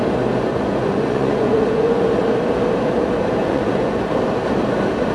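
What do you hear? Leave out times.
Steady cabin noise of a BMW being driven: tyre and road rumble with engine hum.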